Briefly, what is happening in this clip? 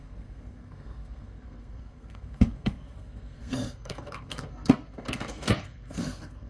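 Handling of small cosmetic containers and tools.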